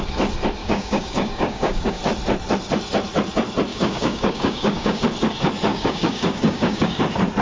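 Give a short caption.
Steam locomotives standing in steam.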